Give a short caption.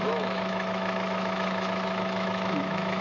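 Steady idling of a vehicle engine, an even hum at constant pitch.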